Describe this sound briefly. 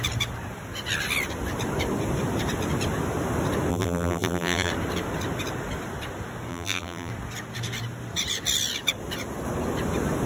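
Gulls calling in a handful of short, scattered squawks over the steady wash of waves breaking on a pebble beach.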